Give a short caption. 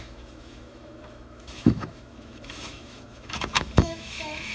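Handling noise of a camera being moved and covered up: a few separate knocks and bumps.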